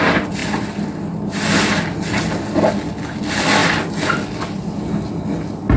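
Green sponges soaked in dish soap squeezed and pressed in a tub of thick lather, giving wet, foamy squeezing sounds in several swells. A single sharp thump about five and a half seconds in, louder than the rest.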